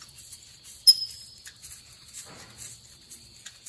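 Light metal clicks and scrapes of a nut being threaded on by hand onto a stud of an Allis-Chalmers 175 tractor's rear axle housing flange, with one sharp metallic clink about a second in.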